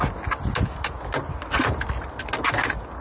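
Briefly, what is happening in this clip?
Irregular sharp clicks, taps and light rattles of things in a car boot, made by a golden eagle picking through them with its beak and shifting its talons on the boot edge.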